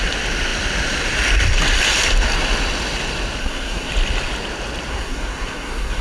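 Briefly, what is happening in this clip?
Ocean surf heard from right at the water surface: steady sloshing and hiss.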